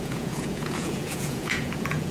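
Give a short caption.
A handful of separate sharp clicks and taps from small hard objects being handled.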